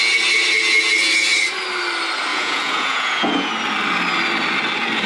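Angle grinder with a cut-off disc cutting through a rust-seized wheel bolt on a Snapper push mower, a loud steady whine. Under two seconds in it stops cutting, and the disc winds down with a slowly falling whine.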